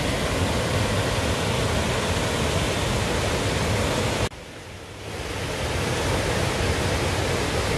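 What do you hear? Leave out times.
Waterfall and rocky mountain stream rushing: a loud, steady noise of falling and running water.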